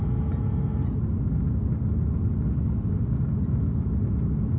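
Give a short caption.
Steady low rumble inside the cabin of an Airbus A330-200 on approach, with landing gear and flaps extended: airflow noise and its Pratt & Whitney PW4168A engines.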